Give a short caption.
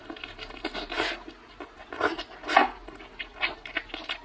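A person chewing mouthfuls of spicy chicken wings, with irregular crunches, clicks and crackles of eating close to the microphone.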